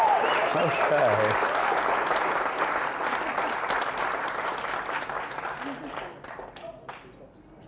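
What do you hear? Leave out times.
A roomful of people applauding and cheering as the go-live is confirmed.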